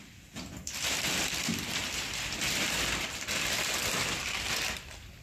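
Clear plastic wrap crinkling and rustling as it is pulled off a new flat-screen TV, in several bursts, with a short lull just after the start and again near the end.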